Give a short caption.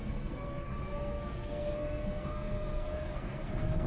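Tokyo Metro 08 series train with Mitsubishi IGBT-VVVF control running and picking up speed: the traction motors' whine rises slowly in pitch over the rumble of wheels on rail.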